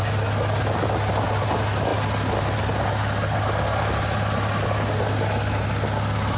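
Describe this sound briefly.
Motorboat engine running steadily at speed, a constant low drone, mixed with the rush of the hull through the water and wind.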